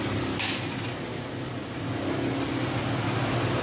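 A steady low mechanical hum, with one brief click of small steel injection-pump parts being handled about half a second in.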